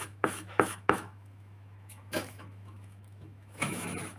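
Thick wet grey grout being stirred and scraped in a small pot with a brush handle: about four quick scrapes and taps against the pot in the first second, then a few softer scrapes.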